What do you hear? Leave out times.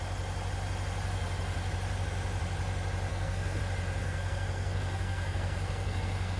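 3.9-litre Land Rover V8 idling steadily: a low, even hum.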